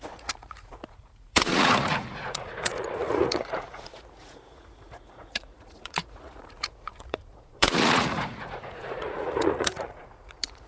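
Two shots from a Rock Island Tradition 20-gauge single-shot shotgun, about six seconds apart, each followed by a long rolling echo that swells again a second or two after the blast. Between the shots come small metallic clicks of the break action being opened and a fresh shell loaded.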